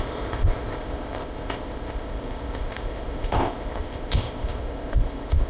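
Football trading cards being flicked off a stack and dropped onto piles by hand: about half a dozen light, separate taps and flicks of card on card, the sharpest about half a second in.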